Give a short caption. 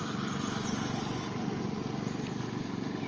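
Steady outdoor background hiss with a few brief, faint high-pitched chirps.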